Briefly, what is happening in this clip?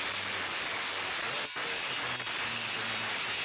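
Angle grinder cutting metal: a loud, steady grinding noise with a high motor whine.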